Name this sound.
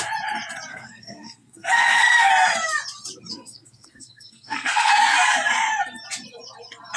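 chicken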